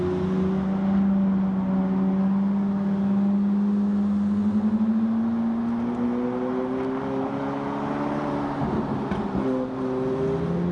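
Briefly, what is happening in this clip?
Tuned McLaren 720S twin-turbo V8 running under load.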